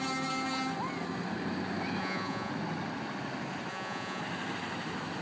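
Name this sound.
truck horn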